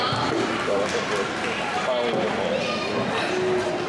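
Background chatter of many voices echoing in a large gymnasium, with a few soft knocks and footfalls mixed in.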